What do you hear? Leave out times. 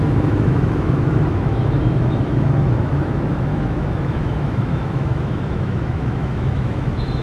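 City street traffic: a steady hum of motorbikes and cars passing.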